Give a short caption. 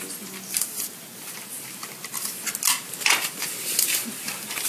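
Paper pattern pieces rustling and crinkling as they are spread and smoothed on a table, with clear tape being handled. There are a few sharp crackles.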